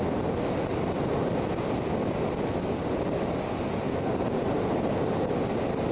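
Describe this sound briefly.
Steady rush of wind on the microphone of a Suzuki GSX650F riding at speed, mixed with its inline-four engine and road noise.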